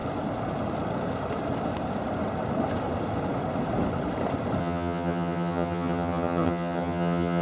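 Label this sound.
boat motor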